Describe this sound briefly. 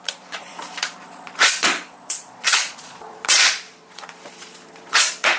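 Airsoft lever-action rifle: quick metallic clicks of the action being worked and loaded.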